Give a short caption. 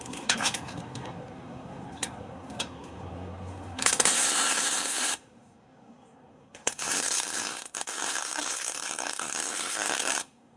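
Arc welding on scrap steel plate.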